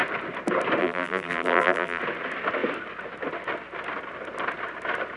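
Hiss and dense crackle of an old, worn film soundtrack, with uneven surges of rumbling noise underneath.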